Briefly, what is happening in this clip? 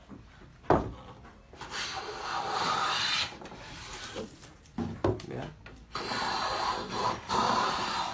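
A hand plane with a freshly sharpened blade shaving a pine board along the grain, cutting thin shavings.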